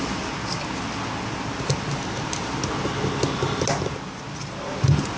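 Small scattered clicks and taps of a precision screwdriver and the plastic parts of an LG Nexus 5 being handled while its screws are put back in, with a sharper click about four seconds in and a dull knock a little after five seconds.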